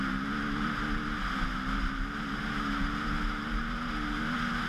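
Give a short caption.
KTM 350 EXC-F enduro bike's four-stroke single-cylinder engine revving up and down under hard riding, heard close from the bike.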